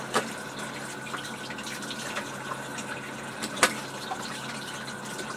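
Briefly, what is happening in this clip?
Tap water running steadily as potatoes are rinsed, with a few sharp knocks.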